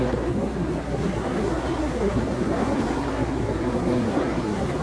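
Steady wind and sea noise, an even rushing with a faint low hum beneath it.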